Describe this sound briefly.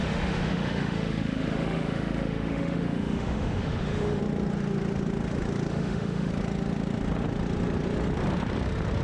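Sodi kart engine heard onboard at racing speed, its pitch rising and falling with the throttle.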